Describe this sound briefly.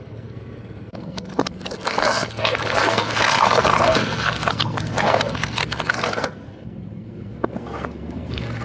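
A car tyre rolling slowly over plastic bottles and containers, crushing them with crackling and crunching. The sound comes in three stretches with short pauses between.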